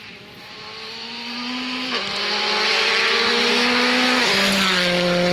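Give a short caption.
Rally cars at speed on gravel stages, several separate passes cut together: engines revving hard, with the pitch stepping at gear changes and the sound swelling as each car approaches.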